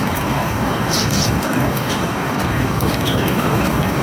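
Steady rain falling on a pool and sandy ground beside a flowing river, an even hiss with a light patter of drops. A few short high chirps come through about a second in and again later.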